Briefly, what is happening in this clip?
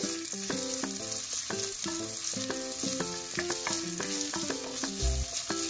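Chopped garlic and ginger sizzling steadily in hot oil in a nonstick pan, stirred and scraped with a wooden spatula, with a light tune of short notes playing under it.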